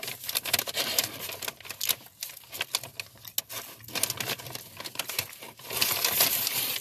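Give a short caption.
Food packaging rustling and crinkling as an apple fritter is taken out.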